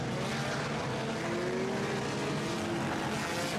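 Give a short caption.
Several compact-class dirt-track race cars, small four-cylinder sedans, running at speed around the oval. Their engines overlap in rising and falling revs as the cars accelerate and lift through the turns.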